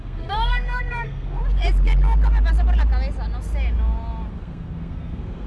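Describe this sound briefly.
People talking at the roadside over a steady low vehicle hum.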